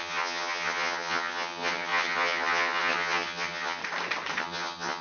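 Small audience applauding, many hands clapping steadily.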